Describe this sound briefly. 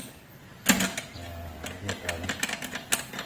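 Metal clicks and clacks from a Mazda Bongo 4x4 manual transmission's shift rod and selector being worked by hand, shifting it to check that it goes into gear.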